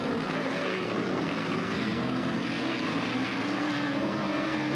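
Engines of racing grasstrack sidecar outfits, loud and continuous, their pitch wavering up and down as the throttle is worked.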